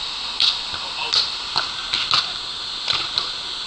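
About half a dozen sharp slaps of hands and forearms hitting a volleyball during play, irregularly spaced, each with a short echo from the large air-dome hall.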